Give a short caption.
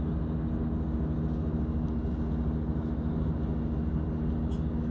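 Steady in-flight cabin noise of an Airbus A320-211, heard inside the cabin at a window seat: the drone of its CFM56-5A1 turbofan engines, with a steady low hum over the rush of airflow.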